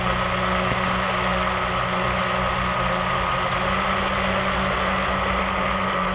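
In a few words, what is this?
machine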